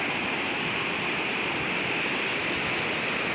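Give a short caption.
Fast floodwater rushing beneath a concrete bridge, a steady loud rush of water.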